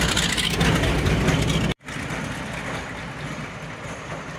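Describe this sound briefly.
Diesel locomotive running through a station.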